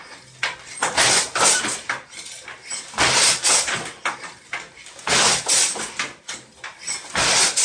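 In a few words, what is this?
loom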